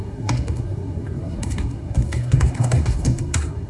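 Typing on a computer keyboard: quiet, irregular key clicks in short flurries, busiest in the second half.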